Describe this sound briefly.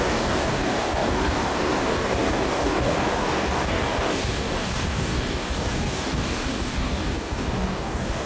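Rush of water along a moving steam paddle boat, with wind buffeting the microphone.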